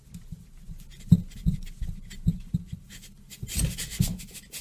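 A series of dull, low thumps with some rubbing and rustling, from a person shifting about at a desk close to the microphone; the rustle is strongest near the end.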